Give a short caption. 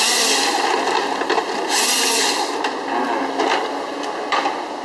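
Gremo 1050H harvester head cross-cutting a log with its chain saw.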